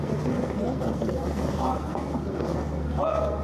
Amalienborg Royal marches, København Denmark - Changing of the Amalienborg Royal guards
A marching band accompanies the changing of the Royal guard at Amalienborg palace in Copenhagen. Tascam DR-100 with built in uni mics.
Copenhagen, Denmark